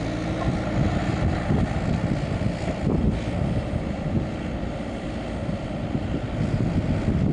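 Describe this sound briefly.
John Deere 60D mini excavator's diesel engine running steadily as the machine digs and dumps spoil from its bucket.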